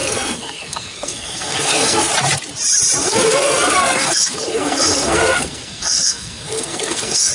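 Electric motor and gear drivetrain of a Reely Free Men RC crawler whining as it climbs over roots and rocks, the pitch rising and falling as the throttle is worked. Several short hissing bursts sound along with it.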